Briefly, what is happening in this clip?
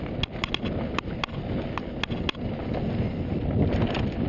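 Ibis mountain bike descending a dry dirt trail: a continuous rumble of tyres and wind on the microphone that swells and fades.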